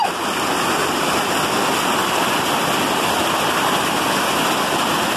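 Small waterfall running down a rock face into a shallow pool: a steady rushing of water.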